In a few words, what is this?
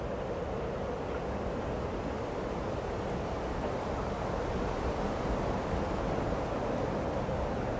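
wind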